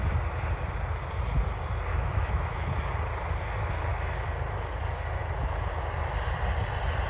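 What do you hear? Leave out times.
DRF rescue helicopter's turbine engines and main rotor running on the ground ahead of lift-off.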